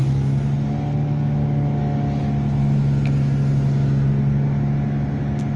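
Steady low drone of a large engine or machine running, a constant hum that holds the same pitch throughout.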